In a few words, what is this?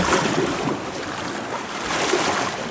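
sea waves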